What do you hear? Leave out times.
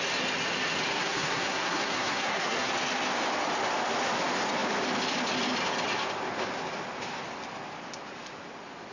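Diesel-hauled passenger train passing close by, its coach wheels clattering over the rail joints.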